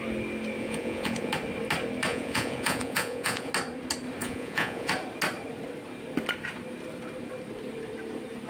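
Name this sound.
hammer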